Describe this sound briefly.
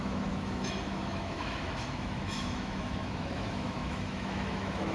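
Steady low rumble of factory-hall background noise.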